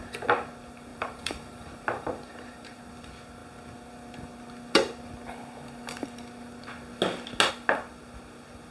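Paint can lid being pried off with a screwdriver: scattered sharp clicks and taps, the strongest about five seconds in and a quick cluster near the end, over a steady low hum.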